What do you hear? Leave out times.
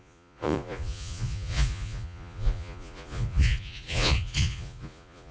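A cardboard trading-card hobby box being torn open and its foil card packs crinkling as they are handled and stacked, in irregular bursts of tearing, rustling and light clicks.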